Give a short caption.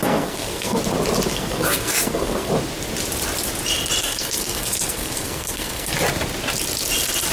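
Steady rain falling in a thunderstorm, with several sudden sharp cracks of thunder.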